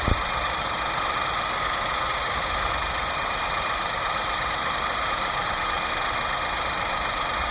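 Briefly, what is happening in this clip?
Ford Escape's 1.6-litre EcoBoost four-cylinder idling steadily, freshly refilled with oil, heard from underneath the car.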